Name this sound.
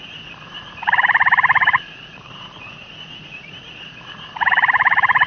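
frog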